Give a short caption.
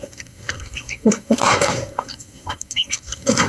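Irregular light clicks and knocks from handling a quail at a wire cage, a few louder ones early on.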